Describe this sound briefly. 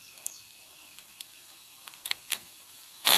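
Crinkling, rattling handling noises with a few clicks as pellets are handled in their metal tin.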